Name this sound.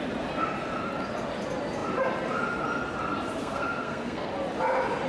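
dog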